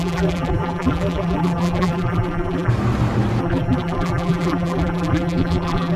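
Steady hum of a fish room's tank pumps with circulating water beneath it.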